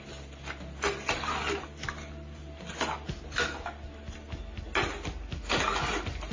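Steel spoon stirring a thick curry in a steel pressure-cooker pot, clinking and scraping against the pot's sides at irregular moments, about seven times.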